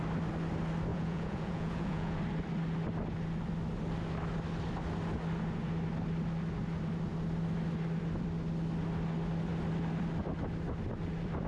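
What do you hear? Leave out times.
Fishing boat running along the river under outboard power, its engine note steady, with wind buffeting the microphone and water rushing past the hull.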